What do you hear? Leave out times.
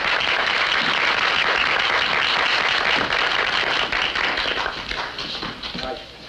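Audience applauding steadily.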